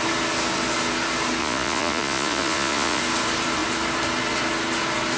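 Steady hum and hiss of a running machine, such as a kitchen fan or appliance, with an unchanging low drone throughout.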